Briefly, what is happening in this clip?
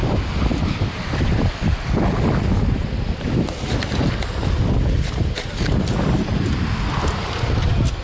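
Wind buffeting the microphone in gusts, with surf washing over shoreline rocks behind it.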